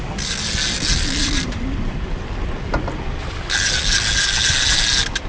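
Fishing reel being wound in two spells, one a little over a second and one about a second and a half, a hissing mechanical whirr that starts and stops sharply, over a steady low rumble of wind and water.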